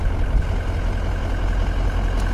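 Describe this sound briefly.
Vehicle engine idling steadily with a low hum.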